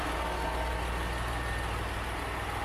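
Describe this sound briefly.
Train running with a steady low engine drone that swells and eases slowly.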